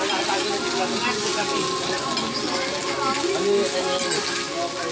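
Scrambled eggs sizzling in a frying pan while a fork stirs and scrapes through them, with light clicks of the fork against the pan.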